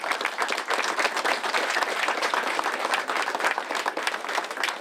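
A small group of people applauding: many overlapping hand claps at a steady level.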